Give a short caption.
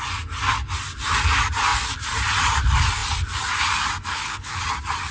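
A cloth rubbing back and forth over a Skeeter bass boat's freshly buffed hull, wiping off the polish residue.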